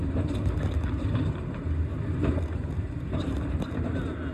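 Steel roller coaster car running along its track: a loud, steady rumble from the wheels, with rattling clatter throughout.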